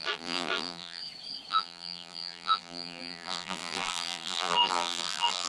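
Handheld metal detector beeping as its coil sweeps over a rock: a couple of low, buzzy beeps in the first second, then single higher clean beeps about a second apart, and more short beeps near the end. Brush rustles against the coil in the second half.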